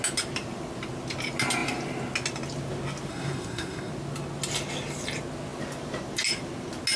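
A metal spoon clinking against a glass bowl and a small saucepan as soup is spooned out and eaten: scattered light clicks, sharper and closer together near the end.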